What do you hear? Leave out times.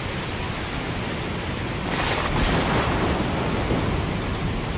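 Thunderstorm: a steady rushing of wind and rain, broken by about a dozen sharp thunder cracks.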